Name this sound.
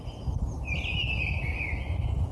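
songbird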